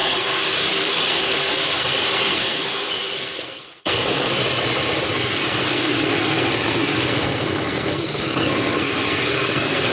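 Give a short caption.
Miyako electric hand mixer running steadily at high speed, its beaters whisking egg yolks and sugar in a stainless steel bowl.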